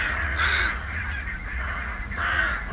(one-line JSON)
{"title": "Dumfries, UK - covid soundscape ...", "date": "2022-01-30 07:56:00", "description": "covid soundscape ... dummy head with in ear binaural luhd mics to olympus ls 14 ... folly pond ... bird calls from ... rook ... jackdaw ... crow ... wigeon ... whooper ... mute swans ... barnacle ... canada ... pink-footed geese ... teal ... mallard ... wren ... chaffinch ... pheasant ... unattended extended time edited recording ... background noise ...", "latitude": "54.98", "longitude": "-3.48", "altitude": "8", "timezone": "Europe/London"}